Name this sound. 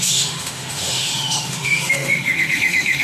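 friarbird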